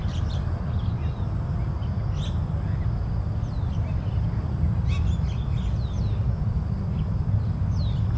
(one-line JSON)
{"title": "Jalan Puteri Hang Li Poh, Kampung Bukit China, Melaka, Malaysia - Evening in Bukit Cina", "date": "2017-10-13 18:53:00", "description": "The recording is set in an old cemetery and the recorder is facing the many trees while the birds is making sounds. Lots of mosquitoes.", "latitude": "2.20", "longitude": "102.26", "altitude": "25", "timezone": "Asia/Kuala_Lumpur"}